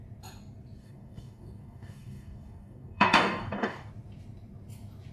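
A white ceramic dish set down on a hard countertop: one loud clatter with a short ring about three seconds in, with a few lighter clicks before and after.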